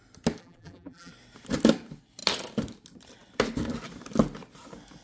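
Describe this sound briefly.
A cardboard shipping box being cut open and handled: irregular thunks, scrapes and tearing of tape on the cardboard.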